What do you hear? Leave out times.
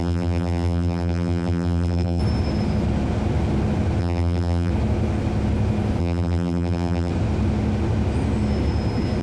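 Cummins ISL9 inline-six diesel engine of a NABI 40-SFW transit bus heard from on board, running under load.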